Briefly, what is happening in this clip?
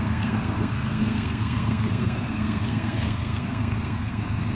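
Scania tour coach's diesel engine idling with a steady, even low hum.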